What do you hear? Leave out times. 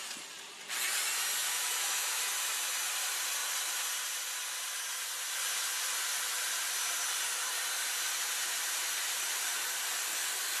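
Handheld electric drill with a cleaning attachment spinning against the rusty wheel hub face, scouring off rust and crud.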